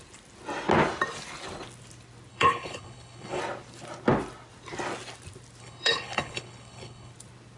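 Raw seasoned pork cubes tossed by hand in a glass mixing bowl: soft squishing of meat and about five sharp knocks and clinks against the glass, some ringing briefly.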